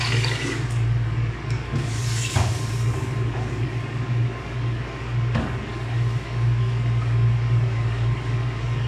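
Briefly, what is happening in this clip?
Tap water running into an aluminium pot of mung beans in a metal sink as the beans are rinsed; the water stops for a while.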